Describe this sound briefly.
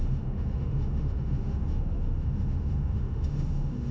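Ferrari 612 Scaglietti's V12 engine heard from inside the cabin, running steadily at low city speed, its note gently rising and falling, with road rumble underneath. A few brief sharp clicks stand out.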